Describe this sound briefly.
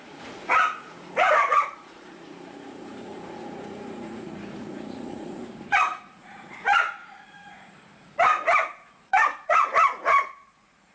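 Dog barking in quick runs of several sharp barks, over and over, with short pauses between the runs.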